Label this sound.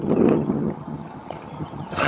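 horse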